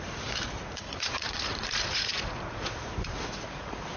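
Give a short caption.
Close handling noise.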